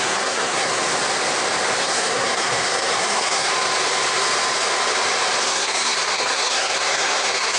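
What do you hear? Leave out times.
Airliner turbofan engines running at low power as jets roll on the runway, a steady loud rush of jet noise.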